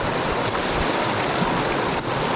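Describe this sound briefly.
A fast-flowing mountain stream rushing steadily, a constant even wash of water close by.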